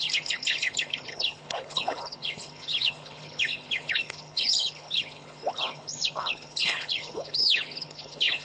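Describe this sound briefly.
Many birds chirping and calling together without pause, a dense mix of quick high notes and short falling whistles, over a faint steady low hum.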